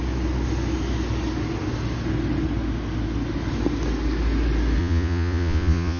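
Steady low rumble of a car driving, engine and road noise heard from inside the cabin, with a single light knock about six seconds in.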